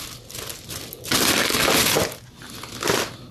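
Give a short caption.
Thin plastic carry-out bag crinkling and rustling in irregular stretches as hands rummage in it and pull food containers out, with short pauses between handlings.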